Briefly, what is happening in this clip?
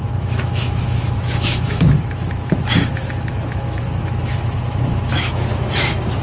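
Burping from men drinking beer, over a steady low rumble inside a moving truck trailer, with scattered small knocks and clicks.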